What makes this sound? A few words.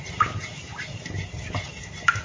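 spatula stirring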